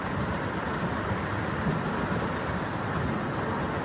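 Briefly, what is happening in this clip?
A 5-inch gauge miniature steam train, hauled by an 0-4-0 locomotive, running steadily along the track: a continuous, even running noise that holds at one level throughout.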